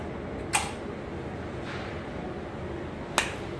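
A capacitor-discharge welding machine for mineral-insulated cable is fired repeatedly, giving three sharp snaps a second or more apart, with the second the loudest. A steady hum runs underneath.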